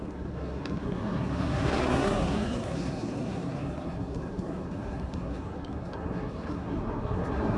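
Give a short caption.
Street traffic.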